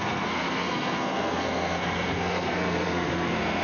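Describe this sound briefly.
2015 Bobcat S590 skid steer loader's 66 hp turbo diesel running steadily as the machine drives on gravel. Its backup alarm beeps in short runs.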